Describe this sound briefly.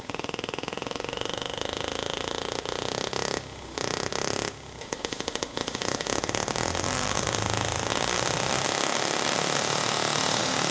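Miniature single-cylinder four-stroke model engine running fast on a hydrogen–oxygen gas feed.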